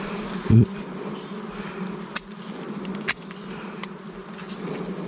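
A steady hum of many bees buzzing around a freshly cut wild honeycomb. A short low thump sounds about half a second in, and a few sharp clicks follow later.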